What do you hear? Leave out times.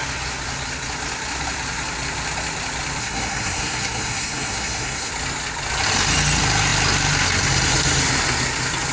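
Engine of a chopped 1949 Chevrolet rat rod running at low speed.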